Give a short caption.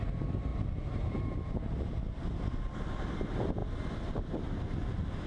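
Wind buffeting the microphone over the steady rush of ocean surf breaking on the shore.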